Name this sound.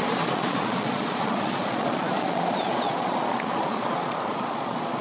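traffic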